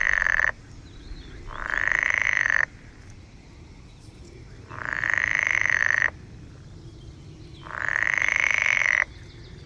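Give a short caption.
Male green frogs (Pelophylax water frogs) calling.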